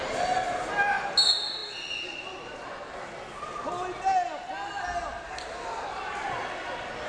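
Voices of coaches and spectators calling out in a school gym during a wrestling bout, with a brief high squeak about one and a half seconds in.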